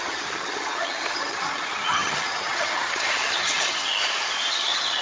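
Songbirds chirping and twittering faintly in short, scattered calls over a steady background hiss.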